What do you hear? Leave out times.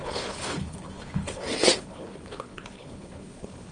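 Two people biting into and chewing fried chicken drumsticks with a crunchy outside, close to the microphone.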